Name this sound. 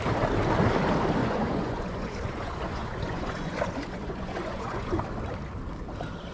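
water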